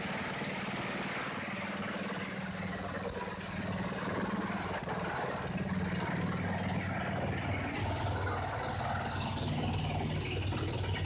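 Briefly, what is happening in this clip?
Klöckner wood chipper running with a steady machine hum, chipping wooden slabs and edgings fed in on its conveyor.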